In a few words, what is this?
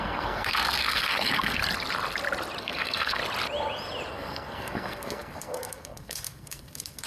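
pouring liquid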